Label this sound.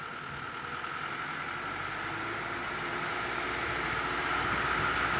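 dump truck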